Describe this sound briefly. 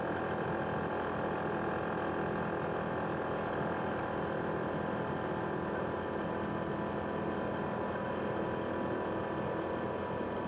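ASUS X543UA laptop's cooling fan running at high speed, a steady whine of several tones over a fast, rattly buzz, loud enough that it is called a jet engine.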